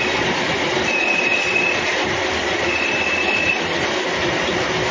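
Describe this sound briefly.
Milling machine running and cutting gear teeth in a metal blank.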